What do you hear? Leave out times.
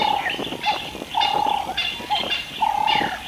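Bush birdsong.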